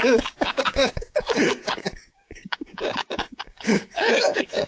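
People laughing in short, broken bursts, with some coughing.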